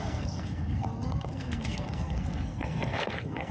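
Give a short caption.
Indistinct voices of people talking in the background over a steady low rumble.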